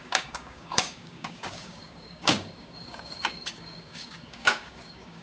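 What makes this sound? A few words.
printer fuser unit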